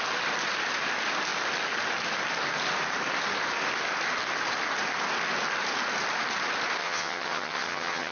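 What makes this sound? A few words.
applause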